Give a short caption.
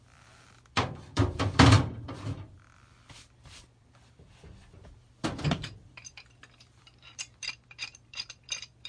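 Metal tools knocking, scraping and clinking on a gas furnace's sheet-metal cabinet and gas piping during disassembly, with a few sharp knocks.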